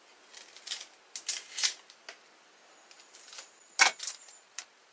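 Short crinkles and clicks of plastic produce bags and vegetables being handled on a kitchen counter, with a sharper knock about four seconds in.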